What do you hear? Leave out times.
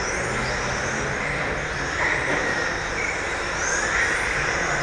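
A pack of 1:10 electric RC GT cars with 17.5-turn brushless motors racing, their motors whining up and down in pitch over and over as they accelerate and brake through the corners.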